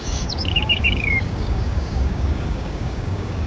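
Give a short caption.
White-throated robin singing.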